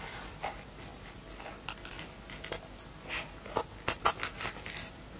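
Plastic packet crinkling and rustling as it is handled, in a string of short crackles that bunch up and are loudest about four seconds in.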